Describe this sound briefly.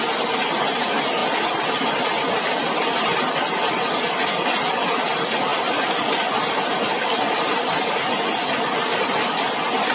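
Heavy rain falling on a zinc roof: a dense, even, unbroken patter with no let-up.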